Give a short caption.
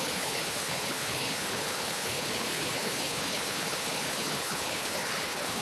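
Rushing water from a waterfall-fed mountain stream, a loud, steady, unbroken rush.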